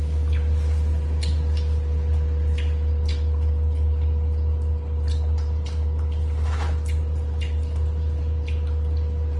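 A macaque eating a banana: scattered small clicks and soft squishy mouth sounds of chewing. Under them runs a steady low hum, which is the loudest thing throughout.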